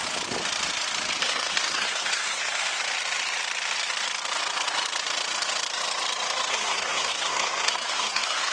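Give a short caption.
Mercedes Sprinter 2.7 five-cylinder diesel engine running steadily.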